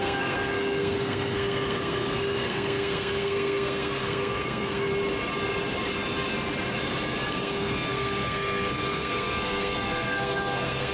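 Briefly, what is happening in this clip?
CNC router with an automatic suction-cup loading table running.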